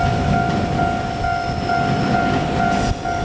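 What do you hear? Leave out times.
JR Kyushu 817-series electric train running past at close range, its wheels clattering over the rail joints in a dense rumble.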